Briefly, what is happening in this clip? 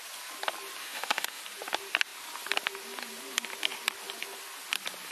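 Ready-to-drink coffee squeezed from a plastic spout pouch into a steel tumbler holding a few ice cubes: scattered crinkles and sharp little clicks.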